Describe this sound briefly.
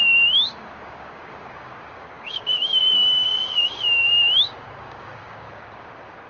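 Three high-pitched whistle-like calls over a steady hiss.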